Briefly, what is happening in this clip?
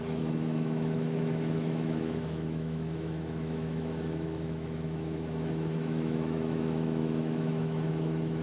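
Cabin sound of a Bombardier Dash 8-100 turboprop's engine and propeller on final approach: a steady drone of several even propeller tones over a rushing noise.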